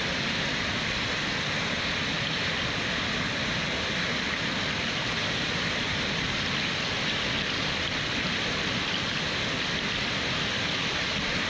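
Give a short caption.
Whitewater rushing steadily through a river play hole.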